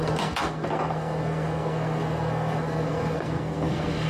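A steady mechanical hum over a hiss, as of a motor or fan running. It starts suddenly, with a few knocks in the first second.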